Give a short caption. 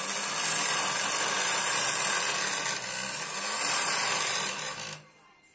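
Homemade electric jet engine, a motor-driven fan in a carbon-fibre-wrapped housing, spinning up to speed under a hand-turned speed knob.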